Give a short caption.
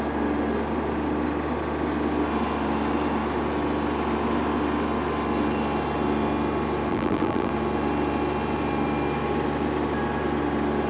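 Kubota B2601 compact tractor's three-cylinder diesel engine running steadily under load, driving a PTO stump grinder whose cutter wheel is grinding a stump and soil down below ground level. A regular pulsing throb runs through the steady engine note.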